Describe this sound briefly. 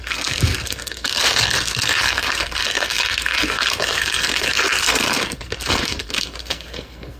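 A foil trading-card pack wrapper being torn open and crinkled: a few light taps of cards being handled.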